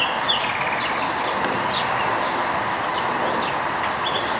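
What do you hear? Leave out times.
Several birds chirping and singing in short phrases over the steady hiss of falling rain.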